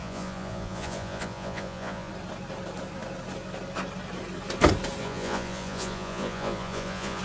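Vehicle engine idling with a steady low hum, with scattered light clicks and one sharp knock about four and a half seconds in.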